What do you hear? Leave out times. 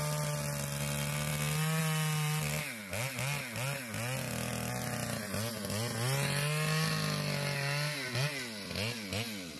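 Two-stroke chainsaw running at high speed and cutting wood. Its engine note holds steady for long stretches.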